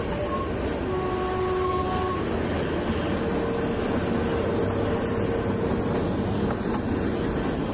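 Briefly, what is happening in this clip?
Kalka–Shimla narrow-gauge toy train running along the track: a steady rumble and clatter of wheels on rails.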